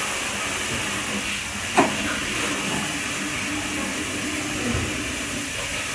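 Steady hissing noise, with one brief sharp sound about one and a half seconds in.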